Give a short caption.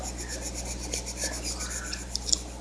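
Pencil scratching on paper in quick, even back-and-forth strokes, shading in a colouring-book page, over a steady low hum.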